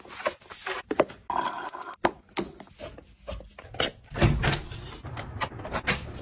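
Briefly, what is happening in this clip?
Household handling noises: a run of taps, knocks and clicks mixed with rubbing and scraping.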